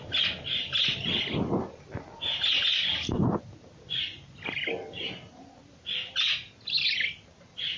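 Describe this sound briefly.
Green budgerigars giving about a dozen short, harsh chirps in quick bursts.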